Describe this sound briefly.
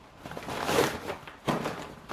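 Paper-lined packaging being pulled off and handled around a new messenger bag: rustling and crinkling.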